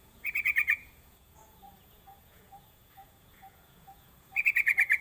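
Yellow-vented bulbul (trucuk) giving two short bursts of rapid high notes, one about half a second in and a slightly longer one near the end. A faint ticking about twice a second runs underneath.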